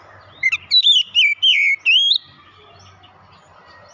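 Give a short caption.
Oriental magpie-robin (kacer) singing.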